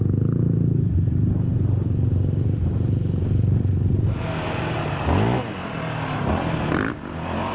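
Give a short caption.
Yamaha Raptor 700R quad's single-cylinder four-stroke engine running under throttle on a dirt trail, its pitch rising and falling as the rider works the throttle.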